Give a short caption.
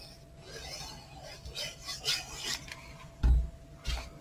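Cardstock and chipboard rubbing and scraping as a cylindrical bottle is run along the paper to press it down.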